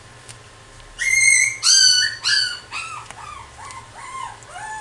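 Shiba Inu puppy whining in a run of high-pitched yelps starting about a second in. The first three are the loudest, followed by a string of shorter, softer whimpers that drift lower in pitch.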